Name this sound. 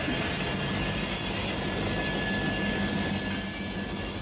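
freight train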